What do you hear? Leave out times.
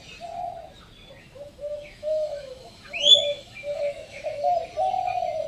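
A dove cooing in a run of short, low notes, with small birds chirping higher over it.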